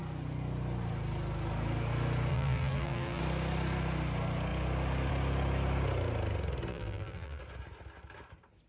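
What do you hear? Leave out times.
A motor engine running steadily, its low note shifting up and down as the load changes.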